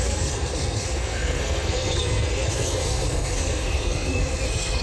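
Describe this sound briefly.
Intermodal freight train's double-stack container cars rolling past on the rails.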